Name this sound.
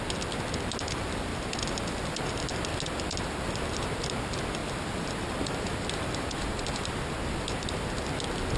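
underwater clicking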